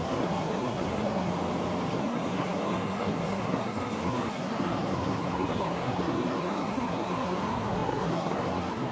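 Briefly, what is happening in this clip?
Light aircraft's engine and propeller droning steadily, heard from inside the passenger cabin: a low hum and its overtones under a constant rushing noise.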